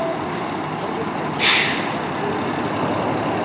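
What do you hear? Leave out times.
Fire engine's diesel running and revving as it pulls out.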